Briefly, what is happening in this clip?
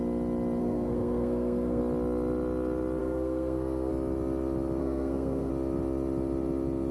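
Kawasaki Ninja 400 parallel-twin engine running under way on a canyon road.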